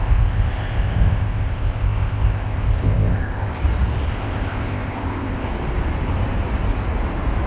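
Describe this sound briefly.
Steady city road traffic: a continuous low rumble of passing cars, with a few louder vehicles swelling past now and then.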